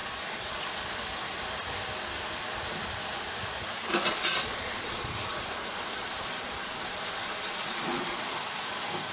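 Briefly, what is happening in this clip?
Sweet potato toffees deep-frying in hot oil: a steady sizzle with scattered small pops and crackles.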